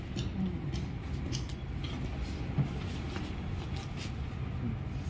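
Scattered light clicks and rustles from a rolled bamboo chick blind and its cord being handled, with one sharper click about two and a half seconds in, over a steady low background rumble.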